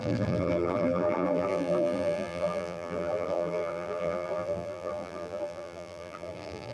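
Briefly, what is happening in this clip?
Scuba diver breathing through a regulator underwater: a hissing inhale.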